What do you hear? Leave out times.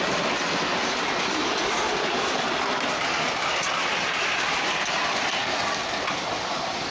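Model trains running on three-rail O-gauge track: a steady rattle of metal wheels and motors.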